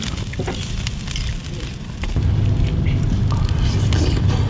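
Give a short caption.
Scattered small crackles and clicks from the charcoal grill of eel and from close-up chewing.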